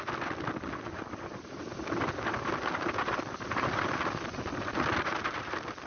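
Heavy rain and strong gusting wind of a severe thunderstorm, with the wind buffeting the microphone. The noise eases briefly near the end.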